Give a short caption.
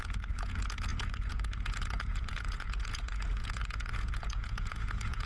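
Harley-Davidson V-twin motorcycle engine running steadily at highway cruising speed, heard through a bike-mounted action camera, with a steady hiss of wind and tyres on the rain-soaked road.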